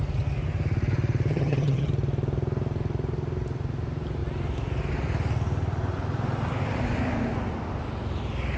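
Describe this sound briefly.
Road traffic.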